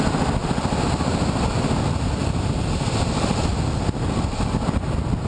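Gusting storm wind buffeting the microphone, with the Yamaha WR250R's single-cylinder engine running underneath as a steady low rumble.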